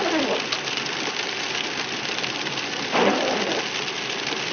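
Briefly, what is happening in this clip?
Freezing rain and sleet hitting a car's windshield and roof, heard from inside the moving car over road noise.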